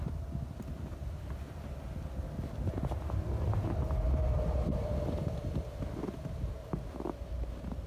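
Footsteps crunching irregularly in fresh snow, over a low wind rumble on the microphone.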